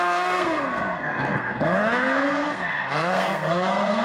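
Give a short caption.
BMW E36 drift car's engine revving up and down again and again as the car slides sideways, its tyres squealing throughout.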